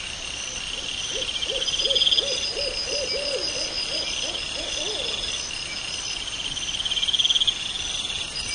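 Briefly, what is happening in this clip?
Night insects chirping.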